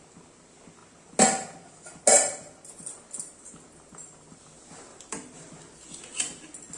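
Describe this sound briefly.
A handful of short, sharp knocks.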